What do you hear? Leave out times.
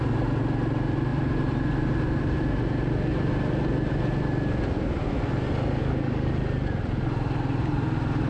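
Royal Enfield Meteor 350's 349 cc single-cylinder engine and exhaust running steadily as the motorcycle cruises.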